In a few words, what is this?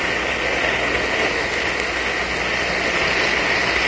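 background noise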